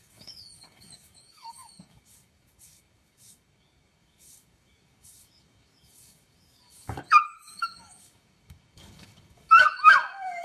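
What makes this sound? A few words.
dog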